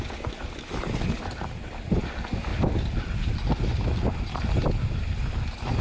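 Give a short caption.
Wind buffeting the action-camera microphone, mixed with the steady rattle and irregular knocks of a mountain bike rolling over a rough, rocky dirt track.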